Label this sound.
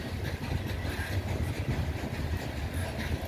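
freight train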